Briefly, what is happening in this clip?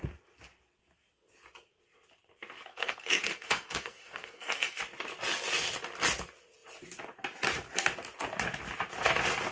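A cardboard mailer box being opened, with a few knocks and scrapes. After a short pause, tissue paper rustles and crinkles at length as it is unfolded from around the contents.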